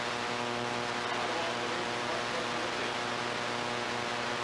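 Steady hiss with an electrical hum of evenly spaced steady tones: the noise floor of an old 1990 videotape recording, with no clear court sounds standing out above it.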